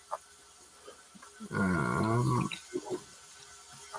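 A person's wordless voice, a drawn-out hum of about a second that bends in pitch, after a faint click.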